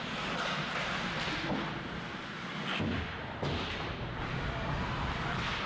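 Ice hockey in play: skates scraping on the ice, with sticks and puck making sharp knocks and thuds, the loudest about halfway through.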